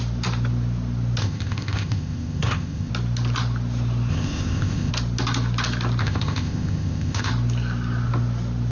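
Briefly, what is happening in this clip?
Typing on a computer keyboard: irregular runs of keystrokes with short pauses between them, over a steady low hum.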